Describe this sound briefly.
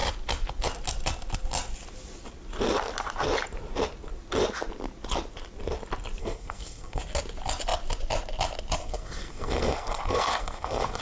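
Crunching and chewing of Nutella & Go breadsticks dipped in chocolate hazelnut spread. Irregular crisp crackles run throughout, coming thickest in a few stretches.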